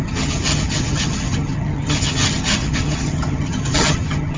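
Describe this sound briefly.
A chef's knife slicing through an onion on an end-grain wooden cutting board.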